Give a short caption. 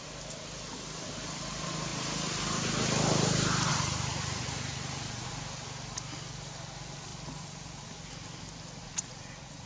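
A motor vehicle passing by.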